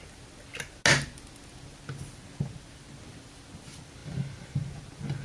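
Glued plastic housing of a portable Bluetooth speaker cracking as it is pried apart: one sharp crack a little over half a second in, then scattered small clicks. It is the glue seal giving way, which the repairer takes to be meant to make the speaker waterproof.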